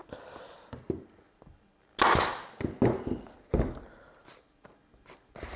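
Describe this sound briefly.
Sharp clicks and knocks from working a cover onto a motorcycle seat base.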